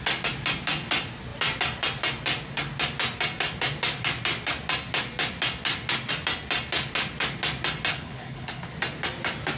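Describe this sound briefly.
Two steel spatulas striking a flat iron griddle (tawa), chopping maghaz taka tak, brain masala, in rapid metallic clacks.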